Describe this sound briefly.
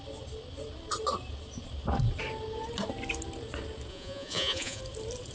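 A few faint, separate clicks and taps of tableware, one of them a soft thump: a small glass and metal chopsticks knocking against a melamine bowl as noodles are stirred.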